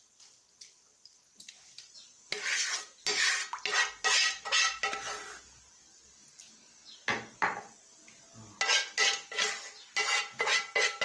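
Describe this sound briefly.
A spoon scraping and knocking against a cooking pot and a glass baking dish as sauce is spooned over a gratin.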